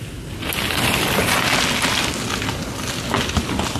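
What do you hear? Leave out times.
Mountain bike tyres crunching and crackling over a dirt and stone trail, with scattered sharp clicks and knocks from the bike.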